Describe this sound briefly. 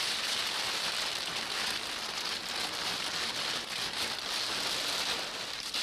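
Wet plastic tarp rustling and crinkling as it is pulled and gathered up by hand, loud in uneven surges.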